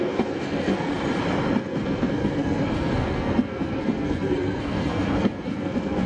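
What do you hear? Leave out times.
Freight train passing close by.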